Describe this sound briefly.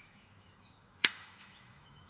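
Two wooden boards slapped together far off across an open field: six sharp claps, in two groups of three, each trailed by a short echo. Birds chirp faintly between the claps.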